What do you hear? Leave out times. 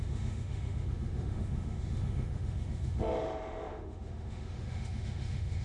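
Amtrak passenger train's multi-note horn at a grade crossing.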